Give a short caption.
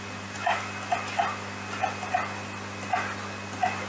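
Computer mouse and keyboard clicks: about nine light, short clicks at irregular intervals, over a faint steady electrical hum.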